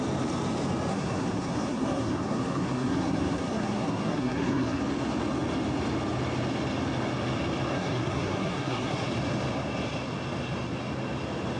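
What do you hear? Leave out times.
Freight train passing close by.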